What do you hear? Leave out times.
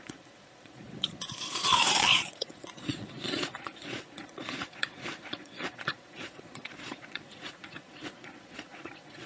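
Bites into a juicy Jazz apple, close to the microphone.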